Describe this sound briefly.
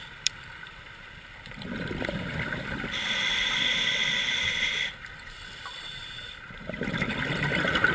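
Scuba diver breathing through a regulator underwater.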